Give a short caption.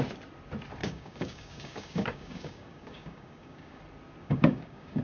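Large cardboard gift box being slid out of a stiff paper shopping bag and handled: a series of scraping rustles and hollow knocks.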